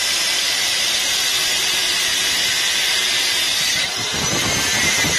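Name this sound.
angle grinder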